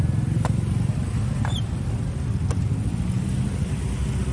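Steady low rumble of an engine running close by, with three light clicks or knocks about a second apart.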